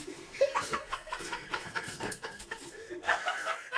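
A person chuckling and laughing in short bursts, with scattered clicks and rustles.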